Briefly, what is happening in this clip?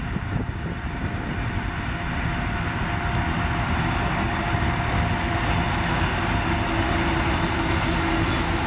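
Two-section 2TE116 diesel locomotive passing close by, hauling a freight train of tank wagons, its diesel engines running with a steady rumble and a faint whine.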